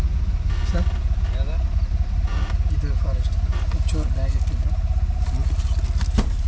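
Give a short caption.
Truck engine running, heard inside the cab: a steady low rumble with an even pulse as the lorry slows and stops at a gate.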